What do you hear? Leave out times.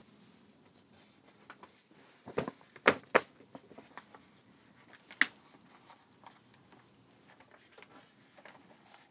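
Book paper being folded into signatures by hand: soft rubbing and sliding of paper as the folds are creased, with a few short sharp taps and rustles.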